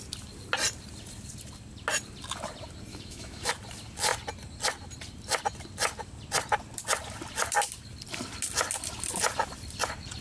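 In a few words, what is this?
knocking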